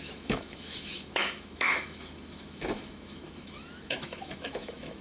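A handful of sharp clicks and taps at a dinner table, two loud ones close together about one and a half seconds in, with a faint short squeak near the end.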